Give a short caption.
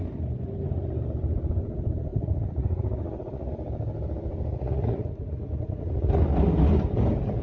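Yamaha XSR700's parallel-twin engine through a lightly modified stock exhaust, running and revving as the bike rides off and away. It rises and fades as the bike moves about.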